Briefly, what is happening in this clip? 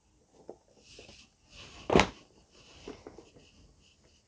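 Plastic VHS cases and cassettes handled: scattered light clicks and knocks.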